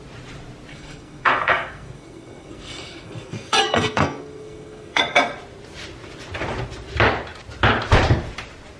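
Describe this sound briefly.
Irregular knocks, clicks and clinks of espresso gear being handled on a counter: a portafilter taken off an espresso machine and set down, a plastic milk bottle and a milk pitcher moved about.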